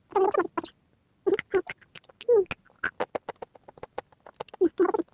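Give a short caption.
Close-up mouth crunching as rough white crumbly chunks are bitten and chewed: a dense run of small crisp crackles.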